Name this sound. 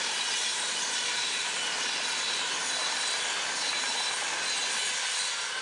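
train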